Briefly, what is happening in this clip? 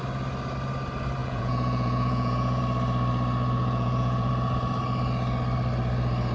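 Mahindra Arjun Novo 605 tractor's four-cylinder diesel engine running steadily while it pulls an 8-foot rotavator through a flooded paddy field for puddling.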